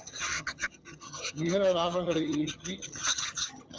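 A man speaking into press microphones in short phrases with pauses. A rasping, hissing noise fills the first second or so before his next phrase.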